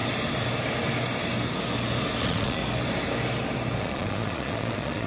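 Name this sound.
steam pressing equipment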